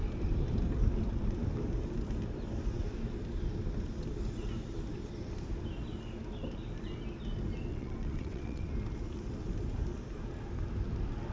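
Outdoor ambience: a steady low rumble, with faint high chirps around the middle.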